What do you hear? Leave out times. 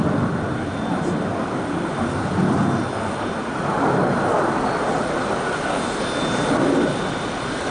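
JF-17 Thunder fighter's single Klimov RD-93 turbofan heard from the ground as the jet flies a display overhead: a continuous low jet roar that swells and fades as the aircraft manoeuvres.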